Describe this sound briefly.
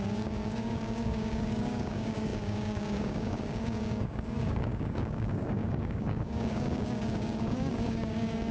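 DJI Phantom 2 quadcopter's electric motors and propellers buzzing steadily while it descends to land in strong wind, the pitch wavering slightly as the motors keep adjusting, with wind noise on the microphone.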